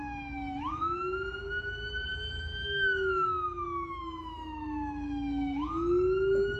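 Police car siren on a slow wail: the tone sweeps quickly up about half a second in, drifts a little higher, then slides slowly down for about three seconds, and sweeps up again near the end.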